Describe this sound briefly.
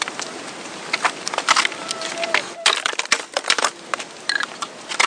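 Dry dead branches cracking, snapping and knocking together as they are gathered and handled, a long run of sharp irregular cracks and knocks.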